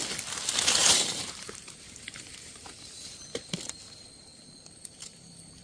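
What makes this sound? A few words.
leaf litter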